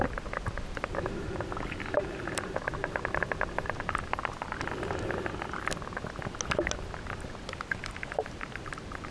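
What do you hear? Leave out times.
Muffled underwater sound picked up by a camera in the water.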